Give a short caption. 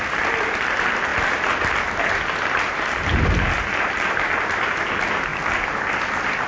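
Audience applauding steadily.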